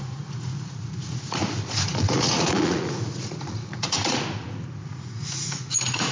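Handling noise at a plastic pet carrier: rustling of coveralls and straw bedding, with scrapes and knocks on the plastic as hands reach in for a duck, and one sharp click about five and a half seconds in.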